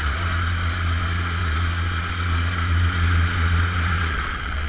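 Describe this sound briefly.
Motocross bike engine running at speed, its pitch rising and falling with the throttle, heard from an on-bike action camera with heavy wind buffeting on the microphone.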